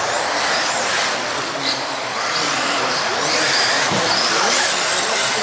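Several electric radio-controlled off-road cars racing around an indoor carpet track. Their motors give high whines that rise and fall again and again as the cars accelerate and slow through the corners, over a steady noisy background.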